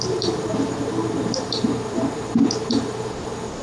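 Computer mouse button clicked three times, each a quick press-and-release double tick, advancing the items of a presentation slide. A soft low knock comes just before the third click.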